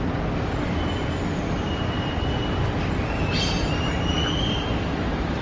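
Steady low background rumble, like distant road traffic, with thin, high drawn-out whistles over it and a short chirp about halfway through.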